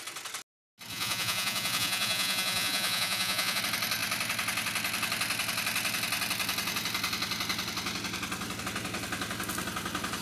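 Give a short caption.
A motocultor (walking tractor) engine running with rapid, even firing pulses.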